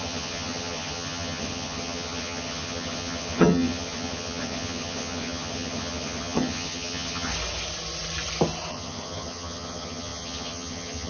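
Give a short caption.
Kitchen tap running steadily into a sink while dishes are washed by hand, with several sharp knocks and clinks of dishes against each other or the sink.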